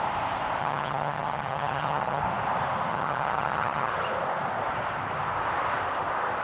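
Steady outdoor ambience: an even hiss with no distinct events.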